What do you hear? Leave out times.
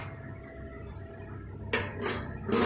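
Steel utensils clattering: a steel plate being handled and set as a lid over a steel kadhai, with four sharp metallic knocks.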